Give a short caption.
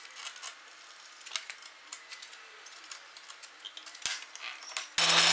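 Angle grinder driving a homemade hammer attachment, driving nails into wood.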